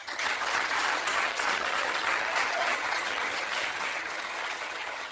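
Audience applauding, breaking out suddenly and easing off slowly toward the end.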